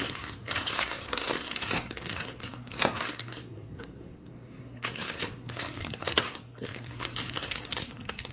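Alani Nu Fit Snacks protein bar wrappers crinkling in several bursts as they are gathered, stacked and picked up by hand.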